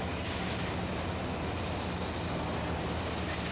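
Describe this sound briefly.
Liebherr 954 excavator's diesel engine running steadily while it works its scrap grab: a low, even hum under a steady rushing noise, with no clear clanks of metal.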